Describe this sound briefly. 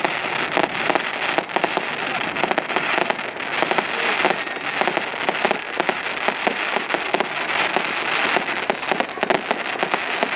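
Fireworks display.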